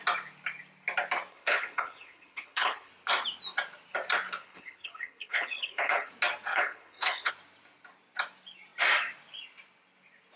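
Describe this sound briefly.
Open-end wrench clinking on a metal fitting on a plastic radiator tank as the fitting is tightened by hand. The clicks are short, irregular and metallic.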